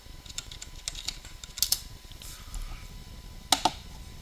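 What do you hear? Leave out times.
Computer keyboard typing.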